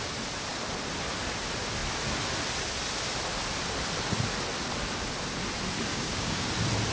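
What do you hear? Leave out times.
Strong wind and ocean surf on a beach.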